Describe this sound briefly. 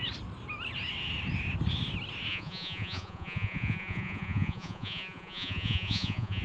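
Nestling songbirds begging for food in the nest: a near-continuous run of short, high calls that slide up and down in pitch, with a few sharp clicks among them.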